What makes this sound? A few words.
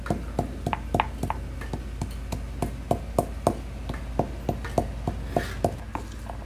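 grinding stone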